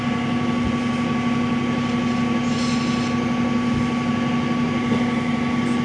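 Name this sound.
garbage truck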